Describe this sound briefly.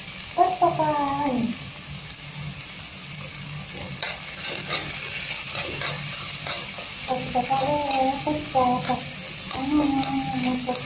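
Chopped onions sizzling in hot oil in a kadai while being stirred.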